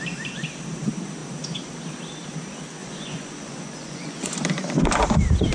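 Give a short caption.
Birds chirping.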